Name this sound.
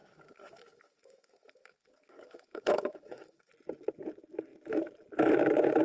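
underwater bubbles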